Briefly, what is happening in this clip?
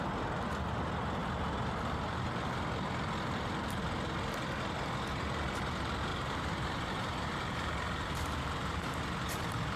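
Steady low rumble of an idling truck engine.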